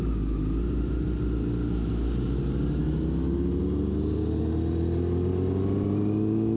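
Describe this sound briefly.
Honda CBR1000RR inline-four through an Arrow exhaust, running at low, steady revs.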